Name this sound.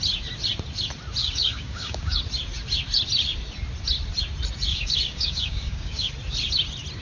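birds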